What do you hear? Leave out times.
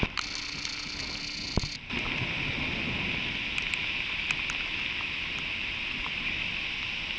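Heavy rain and flash-flood runoff pouring down sandstone canyon walls: a steady rushing hiss with scattered small pops.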